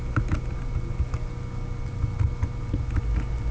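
Typing on a computer keyboard: a run of irregular keystroke clicks as a search phrase is entered, over a steady low electrical hum.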